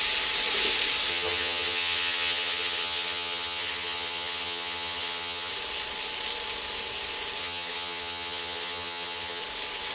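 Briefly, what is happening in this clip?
Potatoes, onion and poblano chile strips sizzling in oil in a frying pan over high heat: a steady frying hiss that slowly grows fainter.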